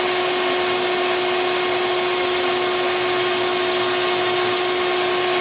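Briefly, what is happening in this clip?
Dremel rotary tool running at a steady speed with a sandpaper drum, a constant high whine, sanding down a glued-in wooden plug on a guitar headstock; a scratchy hiss comes and goes as the drum bites the wood.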